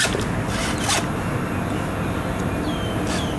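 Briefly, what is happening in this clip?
Hacksaw cutting through a green bamboo pole, a few short rasping strokes.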